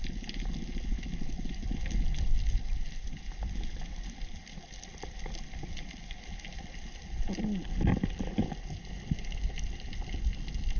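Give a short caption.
Muffled underwater noise heard through an underwater camera: a low, uneven water rush with scattered small knocks.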